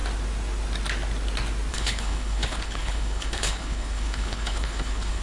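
Typing on a computer keyboard: a scattered run of individual keystrokes, irregularly spaced, over a steady low hum.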